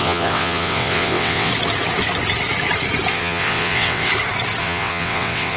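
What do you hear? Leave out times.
Steady rush and trickle of water flowing in a shallow forest stream.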